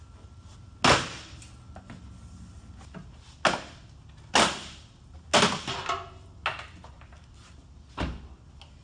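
Plastic retaining clips of a Kia Soul's rocker panel cover snapping as the cover is ripped off by hand: about eight sharp cracks at irregular intervals, several close together in the middle. The clips are deliberately torn out rather than saved, because the rocker panel is to be replaced.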